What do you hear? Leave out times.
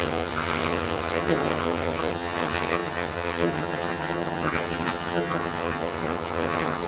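Water swishing and lapping around a small rowboat.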